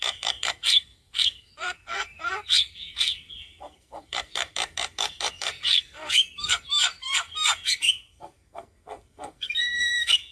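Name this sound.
myna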